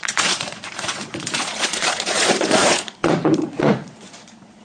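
A clear zip-lock plastic bag crinkling as a wooden box is worked out of it, followed by two knocks a little after three seconds in as the box is set down on the wooden table.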